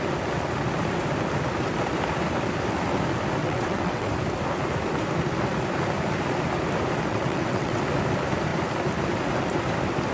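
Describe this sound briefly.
Heavy rain pouring down steadily on a sailboat and the sea around it, a dense even hiss.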